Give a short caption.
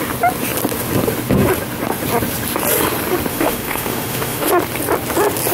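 Newborn standard poodle puppies squeaking and whimpering faintly while nursing.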